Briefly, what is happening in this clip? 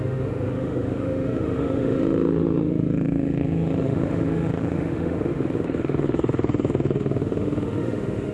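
Motorcycle engine running while under way.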